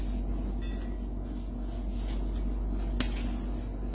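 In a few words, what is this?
leaves in mug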